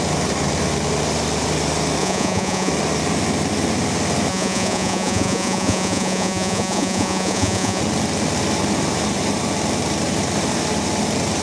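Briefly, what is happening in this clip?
Small two-stroke ECHO chainsaws running steadily, several engines overlapping in a continuous drone.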